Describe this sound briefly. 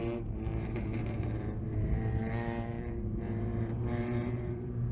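Four-cylinder dirt-track race car engine running at steady revs, heard from inside the cockpit, with a few brief rises in revs and frequent short clatters.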